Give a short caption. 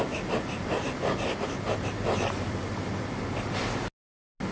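Broad italic fountain-pen nib scratching across paper in a run of short, irregular strokes as letters are written, faint throughout.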